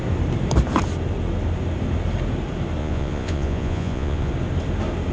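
Steady low workshop hum, with two sharp clicks close together about half a second in from plastic clips and connectors being handled inside a car door stripped of its trim panel.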